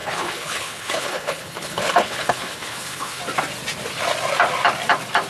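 Metal cooking utensils clinking and scraping at a street-food stall, with short sharp clacks: a loud one about two seconds in and several close together near the end.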